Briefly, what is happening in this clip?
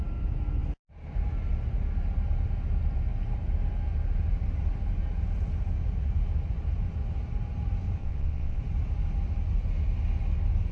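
Steady low rumble with a steady hum from a large container ship's machinery as it passes across the harbour water.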